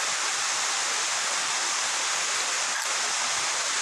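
Steady rushing of flowing river water, with a brief tick about three seconds in.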